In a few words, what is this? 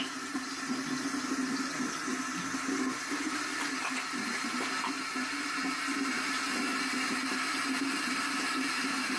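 water tap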